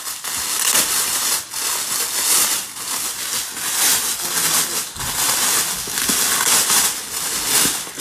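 Plastic wrapping crinkling and rustling in irregular bursts as handbags in pink plastic bags are rummaged through and lifted out of a cardboard box.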